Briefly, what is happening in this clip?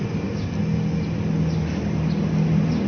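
Outdoor ambience.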